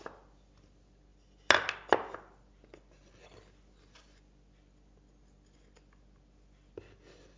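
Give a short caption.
Wooden brace pieces knocking and clattering against a timber frame as they are handled and set in place.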